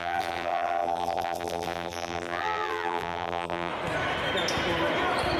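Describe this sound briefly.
Basketball dribbled on a hardwood gym floor during live play, with sneakers squeaking a few times on the court, over steady chatter from players and spectators in the hall.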